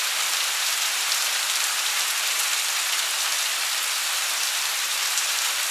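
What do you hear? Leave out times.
Steady light rain falling on a wet paved terrace: an even hiss with small drop ticks scattered through it.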